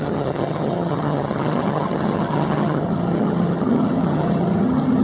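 Steady engine and traffic-like rumble, with a low engine drone growing louder from about halfway through.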